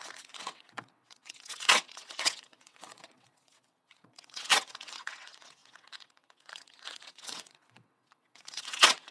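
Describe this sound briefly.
Trading card pack wrappers being torn open and crinkled one after another.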